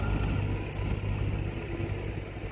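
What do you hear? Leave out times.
Mahindra tractor's diesel engine running steadily as it hauls a trolley loaded with soil.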